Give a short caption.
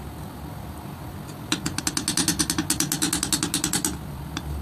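Metal palette knife mixing and spreading thick wet acrylic paint on a smooth surface.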